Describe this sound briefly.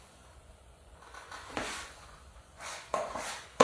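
A tubeless road tyre being worked by hand onto a bicycle rim: irregular knocks, slaps and rubbery thumps as the tyre bead is pushed over the rim and the wheel is handled.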